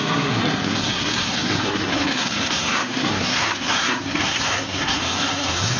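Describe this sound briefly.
Chevrolet Corvair engine running at low speed as the car creeps off.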